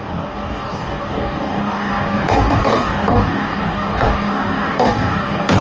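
Metal oven baking tray knocking and clattering several times as it is handled and slid along the oven runners, over a steady low hum. The sound cuts off abruptly about five and a half seconds in.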